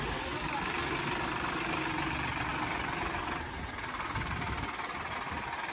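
Sonalika DI 745 III tractor's three-cylinder diesel engine running steadily as the tractor drives at low speed, getting a little quieter from about three and a half seconds in as it slows to pull up.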